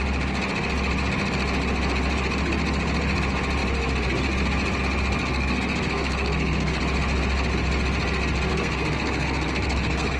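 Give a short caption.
Doosan wheeled excavator's diesel engine running steadily under load as it works its boom and bucket, with a higher whine that comes and goes.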